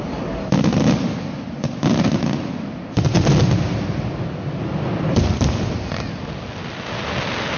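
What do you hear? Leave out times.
Aerial fireworks.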